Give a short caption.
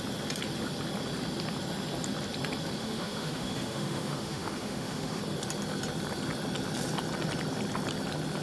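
Pot of beef and pork sinigang at a steady rolling boil, the broth bubbling, with a few sharp clicks here and there.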